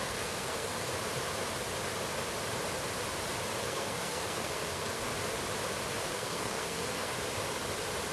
猴洞坑瀑布, 礁溪鄉白雲村, Jiaoxi Township - Waterfalls
Waterfalls
Zoom H2n MS+ XY